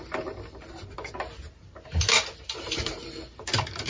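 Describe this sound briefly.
Scattered clicks, taps and rattles of a plastic GFCI outlet and its wires being handled at an open metal wall box.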